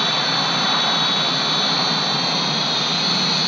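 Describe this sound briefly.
Helicute H818HW quadcopter's motors and propellers whining in flight.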